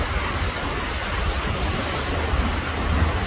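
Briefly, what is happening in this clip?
Small waves washing onto a sandy beach in a steady hiss, with wind buffeting the microphone in an uneven low rumble.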